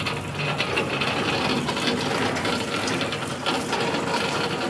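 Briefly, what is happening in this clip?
Steel car-body rotisserie carrying a VW Karmann Ghia shell being pushed across concrete on its caster wheels: the wheels rolling and the metal frame rattling and clicking.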